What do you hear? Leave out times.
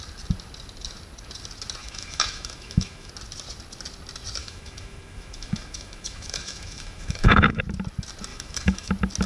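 Maltese dogs' paws and claws clicking and scrabbling on a hard wooden floor as they play, with a few louder thumps.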